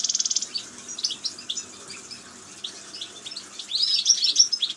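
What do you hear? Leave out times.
A small flock of caged European goldfinches twittering, with quick, overlapping chirps.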